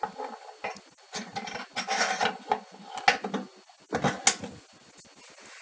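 Steel door handle and latch of a Valor Arden fabricated-steel stove worked by hand: a string of light metallic clicks, scrapes and rattles, the sharpest clack about four seconds in.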